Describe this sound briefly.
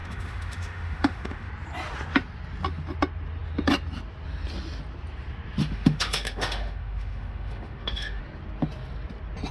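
Irregular clicks, taps and scrapes of metal tools against a small steel wheel rim as a tyre is levered onto it and worked at the valve hole, over a low steady rumble.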